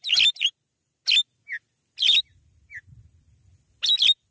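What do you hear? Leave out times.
Javan mynas (jalak kebo) calling.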